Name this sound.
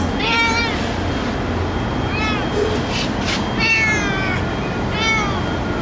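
cat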